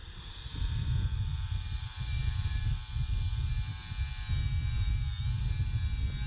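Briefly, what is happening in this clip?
Earthquake XT brushless 4½-inch angle grinder running at full speed with a steady high whine, its 30-grit flap disc grinding rust off an old brake rotor. Wind rumbles on the microphone underneath.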